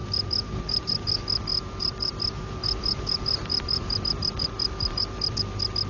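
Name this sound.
cricket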